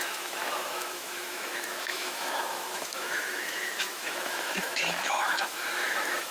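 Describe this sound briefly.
A man whispering in short bursts, with pauses between.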